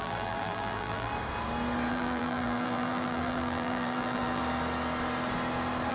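Speedboat's outboard motor running steadily at speed, over the rush of water and wind. A steady low hum joins about one and a half seconds in.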